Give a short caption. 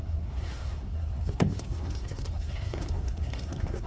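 Water running from the spigot of a plastic water jug into a collapsible sink as grapes are rinsed by hand.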